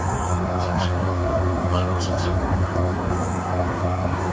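Outdoor ambience: a steady low hum and rumble, with a few short high chirps, clicks and two brief whistles over it.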